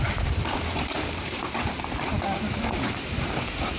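A cow's hooves stepping on loose gravel as it walks: irregular crunching steps.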